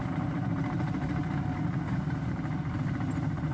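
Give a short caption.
John Deere 450J crawler dozer's diesel engine running steadily as the machine moves, its pitch shifting a little.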